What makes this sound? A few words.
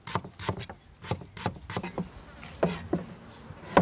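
cleaver chopping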